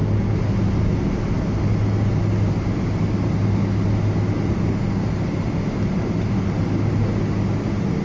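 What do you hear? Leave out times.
Steady cabin noise of a Boeing 777-200ER taxiing after landing, heard from a seat over the wing: a low, even drone from the General Electric GE90 engines at taxi power and the airframe, with a faint steady high whine above it.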